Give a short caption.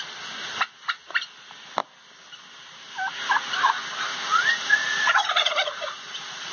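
Domestic turkey tom gobbling several times in rapid rattling bursts while strutting in display. Short rising whistled calls from other birds in the pen come between the gobbles.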